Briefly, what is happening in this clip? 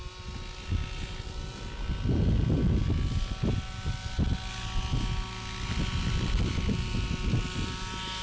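Large radio-controlled helicopter flying low, its engine and rotor giving a steady whine.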